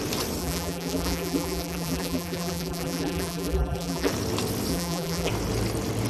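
A wooden spatula stirring a thick brinjal and peanut curry in a nonstick pan, with a few light clicks of the spatula against the pan over a faint, steady simmering hiss.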